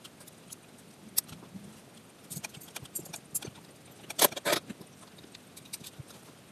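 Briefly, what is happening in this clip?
Small metal parts and hardware being handled, clinking and rattling in three short clusters with scattered single clicks between them.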